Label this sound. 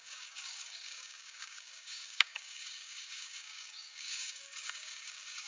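pouring sugar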